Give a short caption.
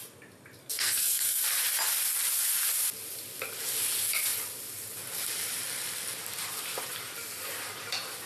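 Stir-frying in a wok.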